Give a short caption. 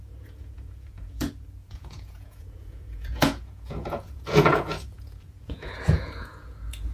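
Reading cards being handled and laid out on a table.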